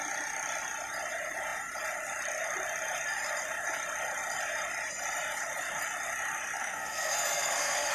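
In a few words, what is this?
machinery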